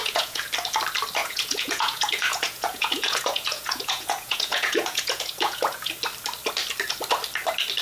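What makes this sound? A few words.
jar shaking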